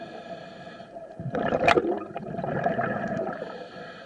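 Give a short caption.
A scuba diver breathing through a regulator underwater.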